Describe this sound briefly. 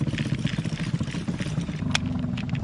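A small boat engine running steadily at low speed.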